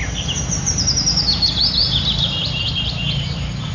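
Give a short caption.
Birds singing: several runs of quick high chirps, each run falling in pitch. Under them runs a steady low rumble of outdoor background noise.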